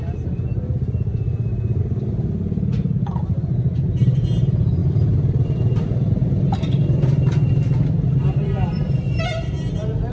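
A steady low rumble of a motor vehicle engine running close by, over street noise, with a few sharp clinks of a spoon on steel serving plates.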